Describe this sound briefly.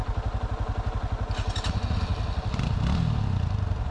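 Motorcycle engine running steadily.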